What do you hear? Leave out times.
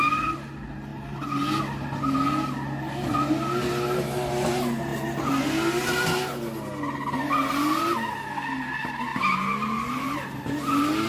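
Drift car doing donuts.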